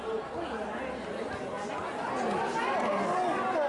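Spectators' chatter: several people talking at once, overlapping so that no single voice stands out.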